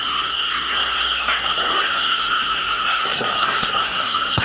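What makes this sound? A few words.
frog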